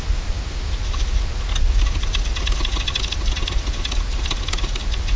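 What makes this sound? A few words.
hand tools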